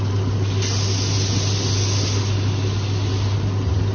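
Kitchen tap running into a plastic measuring jug: a hissing rush of water that starts about half a second in and stops a little past halfway. A steady low hum runs underneath.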